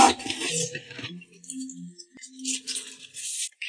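Noodles slurped up from a pot: a short, sharp slurp right at the start, the loudest sound, and a longer one in the last second. Between them come a few short, steady low tones.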